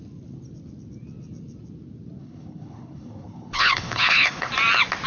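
A faint low rumble, then from a little under four seconds in a loud burst of harsh, rapidly repeated bird-like calls, six or seven in under two seconds, that cuts off suddenly.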